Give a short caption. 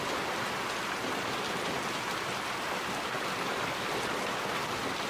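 Steady rain falling on a parked car's roof and windscreen, with the odd louder drop ticking.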